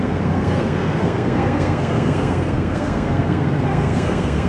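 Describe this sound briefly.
Steady running noise heard from inside a rubber-tyred Bukit Panjang LRT car, with a constant low hum and faint light ticks now and then.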